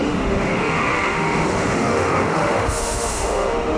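Test Track ride vehicle rumbling steadily along its track, heard from on board. A short hiss comes about three seconds in.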